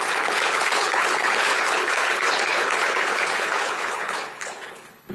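Congregation applauding, a dense patter of many hands clapping that dies away about four and a half seconds in.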